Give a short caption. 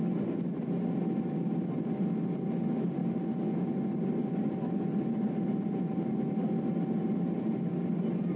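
Cabin noise of a Boeing 777-300ER climbing after takeoff, heard from a window seat over the wing: the GE90-115B turbofans at climb power make a steady, loud drone with a thin steady tone held above it.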